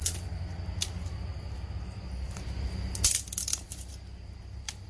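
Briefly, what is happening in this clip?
A steady high-pitched insect drone, with scattered snaps and crackles of dry twigs and leaf litter as someone moves through undergrowth with a stick.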